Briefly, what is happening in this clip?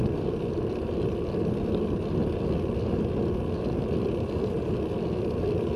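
Steady wind rushing over a bicycle-mounted action camera's microphone, mixed with tyre noise on asphalt while riding.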